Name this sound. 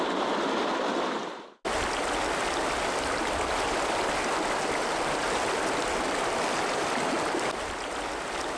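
river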